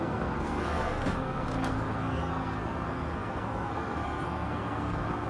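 Steady city street din of traffic, with a few brief clicks about a second or two in.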